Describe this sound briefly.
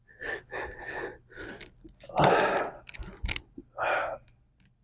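A man breathing out hard, with effort, during single-leg dumbbell deadlifts.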